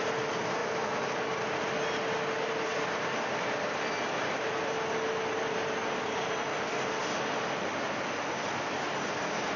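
Steady noise of cathode-ray tube production machinery and air handling on a factory floor, with a mid-pitched hum that fades in and out.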